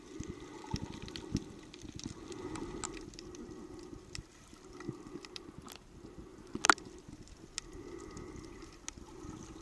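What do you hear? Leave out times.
Muffled underwater sound of a swimmer moving in the sea, picked up by a submerged camcorder.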